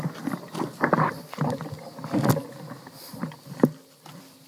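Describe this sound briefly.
Mountain bike rolling over a dry dirt trail.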